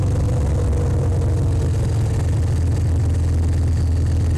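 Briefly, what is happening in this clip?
Kawasaki Vulcan 1500 V-twin engine running while the motorcycle rides along, with a heavy rumble mixed with wind noise. The engine note rises and falls with speed through the bends.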